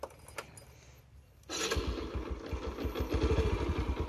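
Yamaha Sirius 110cc single-cylinder four-stroke engine being started: a few light clicks, then about two seconds in it catches and settles into a steady, fast idle.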